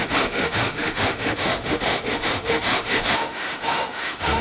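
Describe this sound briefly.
Hand saws rip-cutting hardwood tenon cheeks with rapid, even strokes. First a brass-backed Western backsaw.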